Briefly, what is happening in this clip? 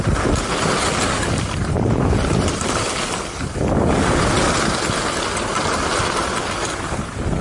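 Skis hissing and scraping over groomed snow in a steady run of turns.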